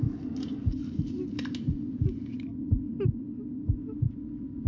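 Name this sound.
soundtrack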